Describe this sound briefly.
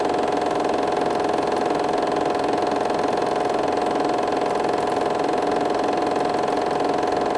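Steady mechanical whirr of a film projector running, unchanged through the film's scene cuts.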